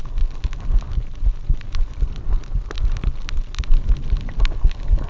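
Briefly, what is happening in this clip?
Underwater sound picked up by a submerged action camera while swimming: a heavy, muffled rumble of moving water with many sharp clicks.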